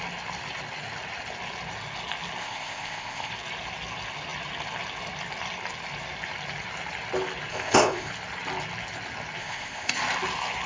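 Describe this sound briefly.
Chicken curry sizzling steadily in a kadhai.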